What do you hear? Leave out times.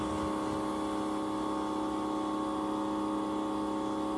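Electric pressure washer running steadily: its motor-driven pump hums at a constant pitch under the hiss of the high-pressure water jet spraying the truck's grille and hood.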